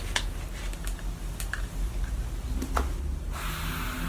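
Irregular light clicks and taps, with a faint hiss coming in about three and a half seconds in.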